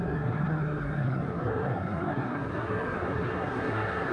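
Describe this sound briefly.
Street traffic noise.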